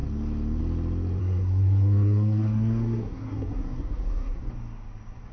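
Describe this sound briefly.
Jeep Wrangler JKU's 3.6-litre Pentastar V6 running through an aFe 3-inch catback exhaust.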